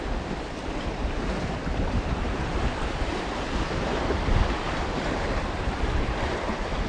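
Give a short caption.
Sea waves washing onto a shingle beach, the hiss swelling and easing, with wind buffeting the microphone in a low rumble.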